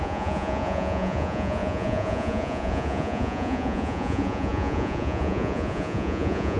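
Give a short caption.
Korail 341000-series electric train pulling out of an underground platform behind screen doors.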